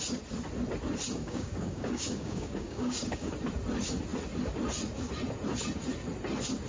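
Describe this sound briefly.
Heritage steam-hauled passenger train running steadily, heard from an open carriage window: a continuous low rumble of the train in motion with a regular run of sharp clicks as the wheels cross the rail joints.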